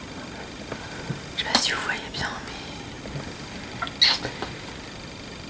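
Brief breathy vocal sounds from a person, like whispering, twice: about two seconds in and again just past four seconds, over a steady low hiss.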